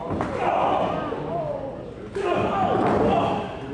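A wrestler's body slamming onto the ring mat twice, about half a second in and again just past two seconds. Each slam is followed by spectators yelling in the echoing hall.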